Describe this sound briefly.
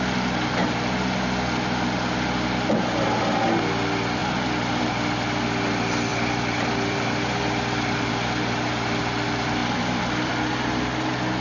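Eurocomach ES 250 mini excavator's diesel engine running steadily while the boom and bucket are worked.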